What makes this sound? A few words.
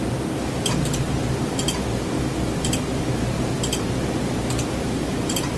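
computer mouse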